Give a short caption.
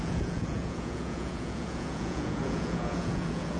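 A train running out of sight, a steady low hum over a continuous rumble, with a few brief knocks.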